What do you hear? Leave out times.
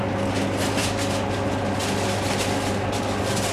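Steady low machine hum, with a few brief clicks or rustles.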